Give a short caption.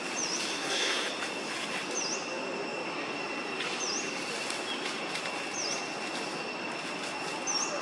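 Steady high-pitched insect drone.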